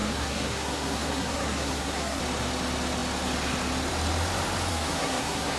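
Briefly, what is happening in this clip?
BMW M550d's diesel engine running at a steady idle as the driverless car creeps under remote-controlled parking.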